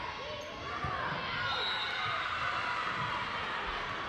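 Volleyball rally on a gym court with the ball being struck, then cheering and shouting from players and spectators that swells about a second in as the point is won.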